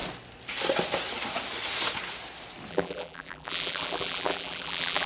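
Thin plastic carrier bag rustling and crinkling as hands dig boxes out of it. The crackling comes in bouts, with a brief lull a little past halfway.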